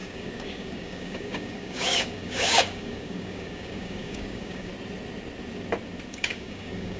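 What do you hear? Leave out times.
Clicks, knocks and scrapes of a window regulator being handled and fitted inside a car's front door panel.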